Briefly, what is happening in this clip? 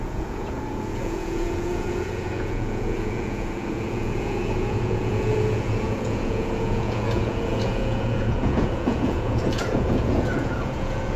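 Tobu 10000 series electric train heard from inside the car.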